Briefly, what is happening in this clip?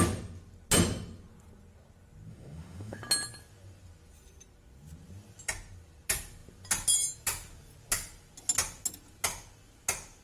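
Hammer blows on the truck's steering knuckle to drive the new ball joint's stud up into its seat: sharp metallic knocks with a ringing tail.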